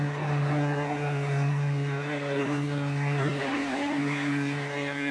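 Diesel pickup truck engine running hard at high, fairly steady revs under load as it pulls a weight sled down the track.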